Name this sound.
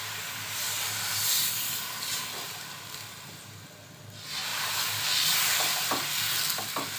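sizzling pot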